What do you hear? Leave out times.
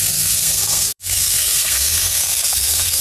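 A bath fizz bomb dissolving in a tub of water: a steady fizzing hiss, with small splashes and knocks as hands work it in the water.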